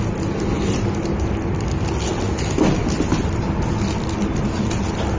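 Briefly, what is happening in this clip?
Handling noise from a plastic-wrapped photo album being moved: scattered crinkling of the plastic film.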